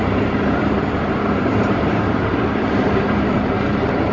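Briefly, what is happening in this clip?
Beachcraft 33 motorboat under way: its engine running in a steady drone, together with the rush of the hull through choppy water, heard from inside the cabin.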